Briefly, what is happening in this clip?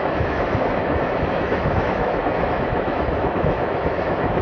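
Steam-hauled passenger train running steadily on the rails: a continuous rumble and clatter of the coach wheels over the track. The top end is dulled, as on an old cassette recording.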